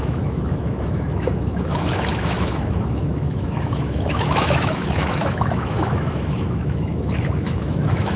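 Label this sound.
waves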